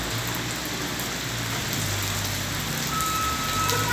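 Steady rain falling on a cobbled street and a tiled porch. About three seconds in, a vehicle's reversing alarm starts sounding a steady high beep.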